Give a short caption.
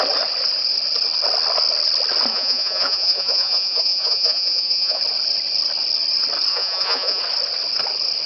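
Steady high-pitched chorus of crickets, with irregular sloshing and splashing of water as a hippo wades through shallow water.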